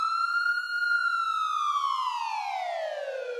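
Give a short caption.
A siren wailing, one tone rising and falling slowly.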